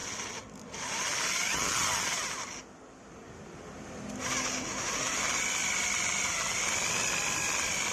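Electric drill with an 11 mm bit boring out the stripped spark-plug hole in a motorcycle's aluminium cylinder head, so that it can be re-tapped for a larger plug. The drill runs in three bursts, pausing about half a second in and again about two and a half seconds in; the last and longest run carries a steady whine.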